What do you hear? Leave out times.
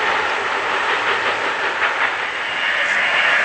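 Long, slow freight train of tank-container wagons rolling past, its wheels clicking steadily over the rail joints.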